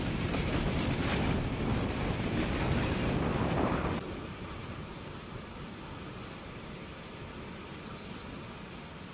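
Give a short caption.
Passenger train running over the rails with a loud rumble.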